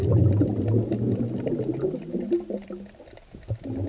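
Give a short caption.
Underwater sound picked up by a GoPro in its waterproof housing on a fishing line in the sea.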